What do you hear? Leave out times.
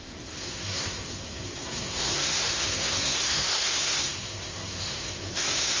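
Clear plastic bag rustling and crinkling as it is pulled off a bicycle wheel, in loud stretches with short lulls between.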